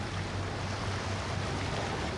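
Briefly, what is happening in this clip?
Large motor yacht passing on open water: a steady low engine drone under a continuous rush of wake water and wind.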